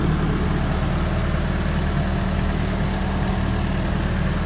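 Diesel-engine hydraulic rig heater, a small Cat C4 unit, idling steadily with its blower running while it warms up toward its cycling temperature.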